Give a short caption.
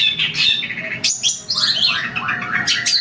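Long-tailed shrike (cendet) singing.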